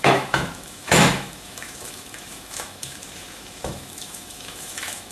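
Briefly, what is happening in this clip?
Wooden spoon stirring beaten eggs into a wet mashed-potato, herb and calf-brain mixture in a ceramic bowl.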